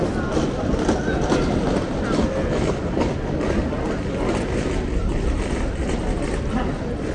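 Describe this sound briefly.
Continuous clattering rattle of a hand truck's small hard wheels rolling over stone paving joints, with passers-by talking.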